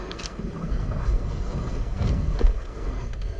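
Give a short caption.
Specialized Turbo Levo electric mountain bike riding down a dirt trail: tyres rolling over dirt and dry leaves, with frequent knocks and rattles from the bike going over bumps, under a constant low rumble.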